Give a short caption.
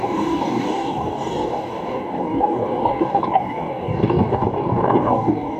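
Scuba divers' exhaled air bubbles and regulator breathing heard underwater: a continuous muffled bubbling and gurgling.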